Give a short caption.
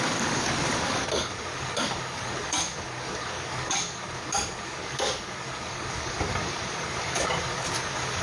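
Bamboo being worked by hand.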